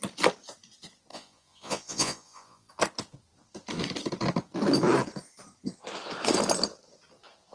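Zippers and the heavy nylon fabric of a tool backpack, rustling and scraping as its compartments are unzipped and handled, in several short bursts with a longer one about halfway.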